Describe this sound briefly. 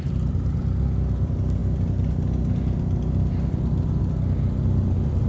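Motorcycle riding sound: the Yamaha Tracer 900 GT's engine running under a steady low rumble.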